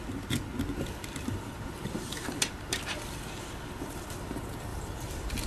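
Hands handling a camera's nylon wrist strap and its plastic fittings on a Sony a5100 camera body: soft rustling with scattered small clicks and taps. Two sharper clicks come close together a little under halfway through, and another comes near the end.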